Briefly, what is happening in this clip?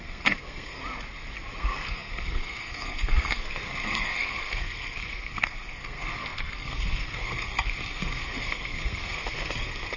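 Water rushing and splashing along the hull of a 29er sailing dinghy moving fast through chop, with scattered knocks from the boat.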